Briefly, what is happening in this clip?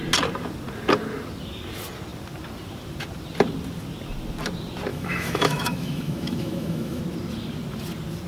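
Metal hand tools clinking and knocking against fittings on a tractor's diesel engine as pliers and wrenches work loose the fuel line, in scattered sharp clicks, with a low steady drone in the background.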